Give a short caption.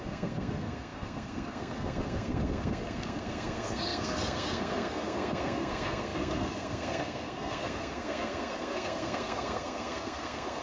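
Nilsagar Express passenger coaches running past close by on the track, a loud, steady rolling rush.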